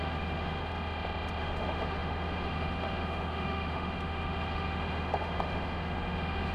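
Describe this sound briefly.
A steady droning hum made of several held tones over a light hiss, starting abruptly.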